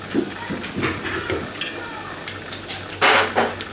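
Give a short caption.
Thin metal strips of a wind spinner clinking and ticking against each other as it is handled and pulled open: scattered light clicks.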